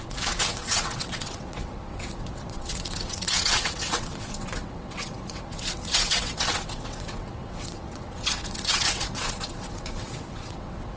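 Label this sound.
card pack wrapper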